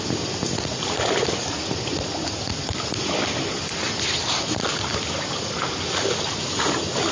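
Dry leaves and twigs crackling and snapping close to the microphone, irregular sharp snaps roughly once a second, over a faint steady outdoor hush.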